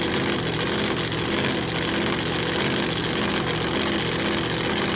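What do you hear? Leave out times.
Two Pro Mod drag cars' engines idling steadily at the starting line.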